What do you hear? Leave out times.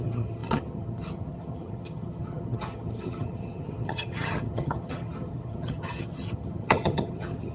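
Sushi prep at a counter: scattered light clicks, taps and rubbing as a knife, cloth and plastic containers are handled, over a steady low hum of kitchen equipment.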